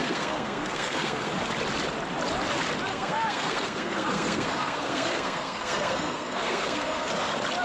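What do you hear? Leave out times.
Water sloshing and splashing as many people wade through a shallow pond, with scattered shouts and calls from the crowd over it.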